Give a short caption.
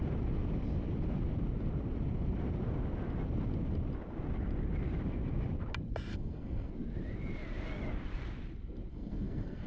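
Airflow buffeting the microphone of a pole-mounted camera on a paraglider in flight: a loud, steady wind rumble.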